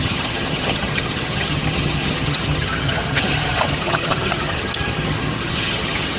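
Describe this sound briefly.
Chicken sizzling on a wire grill over a charcoal fire, with the coals crackling in scattered sharp pops over a steady hiss.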